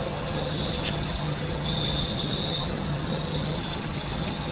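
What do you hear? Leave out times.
Evening insect chorus: a steady, unbroken high-pitched trill.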